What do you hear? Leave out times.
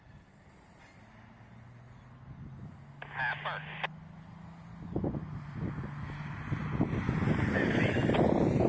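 An EMD MP15 diesel switcher's engine rumbles as the locomotive moves away.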